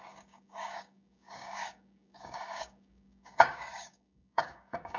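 Kitchen knife cutting through tomato on a wooden cutting board, in separate strokes roughly once a second. A sharp knock of the blade on the board comes a little past halfway, with a few more knocks near the end. A faint steady hum runs underneath.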